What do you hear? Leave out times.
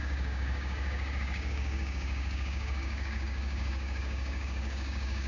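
Suzuki Inazuma GW250's 248 cc parallel-twin engine idling steadily through its twin exhausts just after a start.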